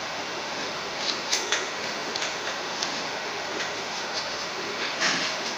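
Irregular light clicks and taps of metal tongs against boiled crab shells, pan and plate as crab pieces are picked up and laid out, over a faint steady hiss. The clicks begin about half a second in, with a cluster just after and another near the end.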